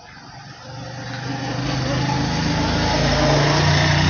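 A motor vehicle running in the background: a steady engine rumble with noise, swelling over the first two seconds and then holding steady.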